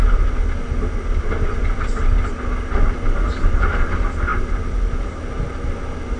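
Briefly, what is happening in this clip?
Cat 323 tracked excavator's diesel engine and hydraulics working steadily, heard from inside the cab, as the bucket digs in blasted rock.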